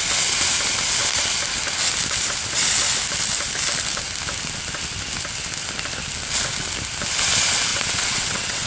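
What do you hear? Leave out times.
Beef steak sizzling on a steel grill grate over a wood campfire.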